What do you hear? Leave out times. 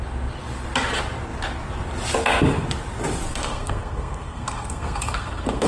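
Handling noise: scattered light clicks, taps and knocks of small objects and tools being moved about on a table, at irregular intervals.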